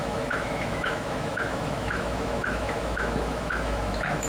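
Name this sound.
ticking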